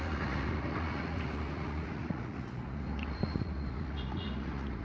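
Steady outdoor background noise with a strong low rumble, like distant traffic or wind on the microphone. A few faint clicks and rustles fall around the middle.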